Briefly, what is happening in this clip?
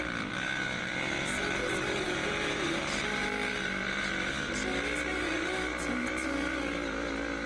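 Yamaha Raptor 350 quad fitted with a swapped-in Honda CB500 parallel-twin engine, revving and easing off as it rides a rough dirt trail, its pitch swelling up and falling back several times.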